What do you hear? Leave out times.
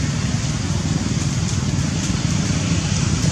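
Steady outdoor background noise: a low rumble under an even hiss, with a few faint ticks.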